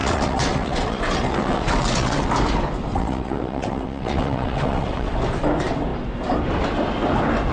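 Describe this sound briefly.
Large plastic communal wheelie bin being wheeled over block paving, its castors and body rattling in a continuous clatter with frequent small knocks.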